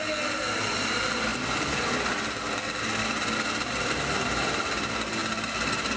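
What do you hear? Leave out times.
Old Puch motorcycle engine running steadily as it circles the wooden Wall of Death, a continuous buzzing drone without breaks.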